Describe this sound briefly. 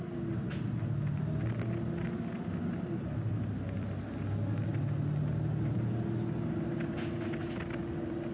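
Inside a NefAZ 5299 city bus under way: the engine runs steadily under the hiss and rumble of tyres on a wet road, with scattered clicks and rattles from the bodywork.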